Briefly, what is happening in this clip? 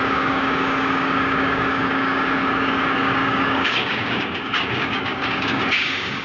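Heavy sawmill log-yard machinery running steadily, a loud hum with a constant whine.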